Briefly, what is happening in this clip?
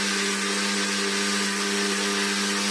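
Electric mixer grinder with a steel jar running steadily at full speed, grinding rice into flour.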